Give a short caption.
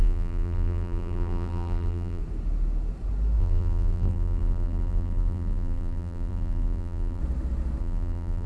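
Truck engine running with a steady low rumble, heard from inside the cab while driving slowly.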